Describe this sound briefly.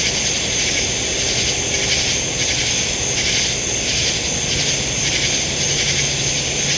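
Chorus of night insects chirring steadily.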